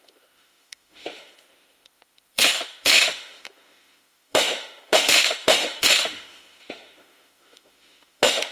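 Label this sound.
gunfire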